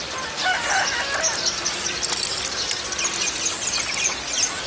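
A rooster crowing about a second in, over constant high-pitched chirping.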